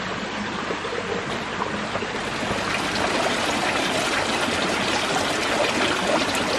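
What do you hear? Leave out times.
Small forest stream flowing.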